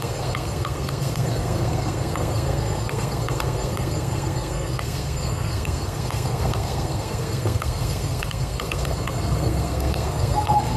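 Outdoor woodland ambience: a steady high-pitched insect buzz over a low rumble, with irregular sharp clicks about once a second and a few faint distant calls.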